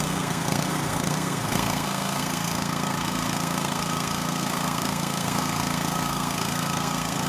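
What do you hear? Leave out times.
Briggs & Stratton engine of a 2800 PSI pressure washer running steadily under load, with the water jet hissing from the spray gun. The pump is making pressure again now that the sheared key between engine and pump is fixed.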